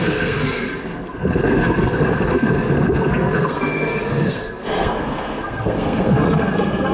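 Underwater sound of scuba divers breathing through their regulators, with exhaled air bubbling and rumbling in surges that ease off briefly twice.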